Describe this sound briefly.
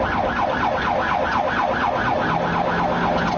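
Police car siren sounding continuously in a fast, rapidly repeating warble, heard from inside the pursuing squad car with engine and road noise beneath it.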